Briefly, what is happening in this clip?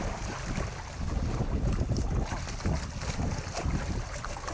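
Wind buffeting the microphone over open-sea water sloshing and splashing against a kayak, with splashes from a landed sailfish held at the surface alongside.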